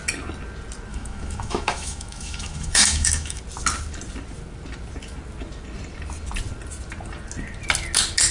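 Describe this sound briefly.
Shells of roasted, salted in-shell sunflower seeds being cracked open close to the microphone.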